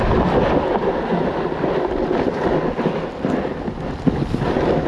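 Steady wind buffeting the microphone, with the hiss and scrape of skis sliding over snow as the camera's wearer skis downhill.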